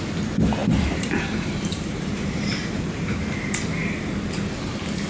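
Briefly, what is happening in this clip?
Close-up eating sounds: fingers squishing and picking at rice and curry on a ceramic plate, with chewing and small wet clicks.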